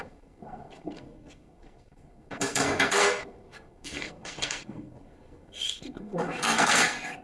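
Short bursts of metal handling noise: screws rattling and the metal stock-pot lids being shifted while screws are set around the rim. The loudest clatters come a little after two and a half seconds in and again about six and a half seconds in.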